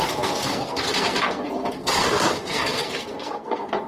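Foosball table in play: metal rods sliding and rattling in the wooden cabinet and plastic figures knocking the ball, a steady clatter with a louder knock about two seconds in.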